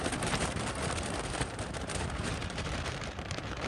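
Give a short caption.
Car engines running with people's voices around them.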